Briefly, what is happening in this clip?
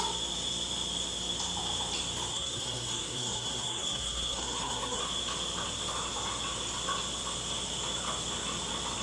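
Beer trickling from a draft keg faucet into a glass in a thin, slow stream, the keg's CO2 pressure running low. A steady high-pitched whine sits under it throughout.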